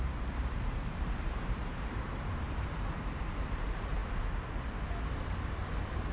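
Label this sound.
traffic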